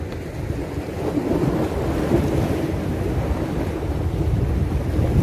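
Gusty sandstorm wind buffeting the phone's microphone, growing louder about a second in, over small waves washing on the shore.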